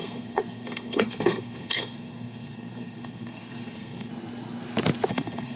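Short sharp plastic clicks and rattles of a Mazda MX-5's wiring-harness connectors being worked loose by hand, a few about a second apart with the loudest a little over one and a half seconds in, then a pause and a quick cluster of small clicks near the end.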